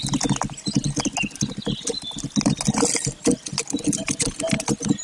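Golden eaglet tearing at a prey bird on its stick nest: irregular clicks, snaps and rustles from beak, talons and nest twigs as it pulls at the carcass.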